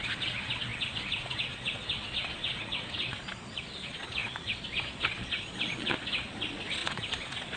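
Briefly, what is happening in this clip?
Small birds chirping continuously in a dense run of short, high chirps over steady outdoor background noise.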